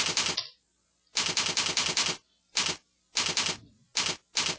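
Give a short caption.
Computer keyboard being typed on.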